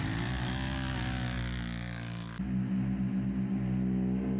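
Off-road racing engine pulling hard at full throttle, its pitch climbing steadily. About two seconds in, the sound cuts abruptly to a louder engine held at steady high revs.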